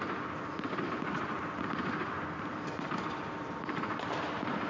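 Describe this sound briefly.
Tennis balls struck by a racket and bouncing on an indoor court, sharp echoing pops at irregular intervals over a steady background hum.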